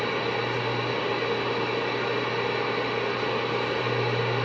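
Galaxy CB radio's speaker hissing with steady static on an open, empty channel, with a low steady hum under it that gets stronger about four seconds in. The S-meter needle sits at rest: no station is transmitting.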